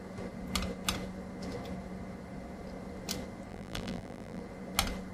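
About five short, sharp clicks of a pen stylus tapping on a writing tablet, spaced irregularly over a faint steady electrical hum.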